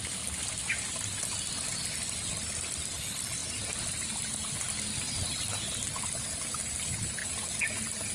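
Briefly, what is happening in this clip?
Baby monkey sucking and chewing on a piece of peeled fruit: small wet smacking and slurping clicks over a steady high hiss.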